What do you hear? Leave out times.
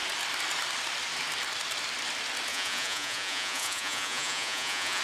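Model freight train running past close by. Its wheels give a steady rolling hiss on the rails, with clicking over the track joints. The train is led by two ScaleTrains GE Tier 4 GEVO model locomotives.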